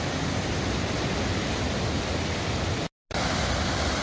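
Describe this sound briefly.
Provo River Falls in heavy flow: a loud, steady rush of whitewater pouring over rock ledges, cut off by three brief silent gaps.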